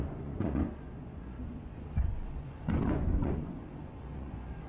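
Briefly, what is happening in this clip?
Fireworks display.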